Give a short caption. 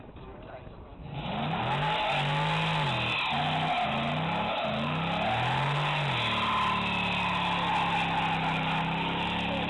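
A car doing a burnout.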